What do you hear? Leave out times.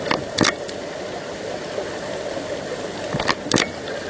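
Underwater ambience picked up by a camera in a waterproof housing: a steady hiss and hum.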